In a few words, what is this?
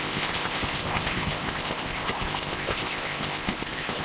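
stream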